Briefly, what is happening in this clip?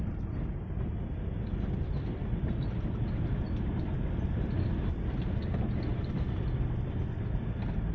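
A car driving on a rough dirt mine road, heard from inside.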